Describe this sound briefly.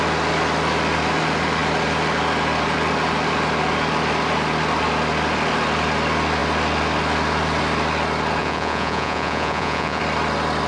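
REO M35A2 2½-ton cargo truck's Hercules LDT-465-1D turbocharged six-cylinder multifuel engine running steadily at cruising speed, loud and heard from inside the cab.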